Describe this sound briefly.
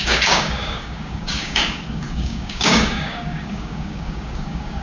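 Tape being peeled off painted sheet metal in the engine bay: irregular crackly tearing and clicks with occasional sharper knocks and a couple of low bumps.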